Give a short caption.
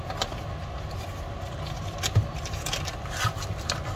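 Cardboard box and plastic packaging of a Sony ZV-1 camera being opened and handled: scattered light clicks and crinkles over a steady low hum.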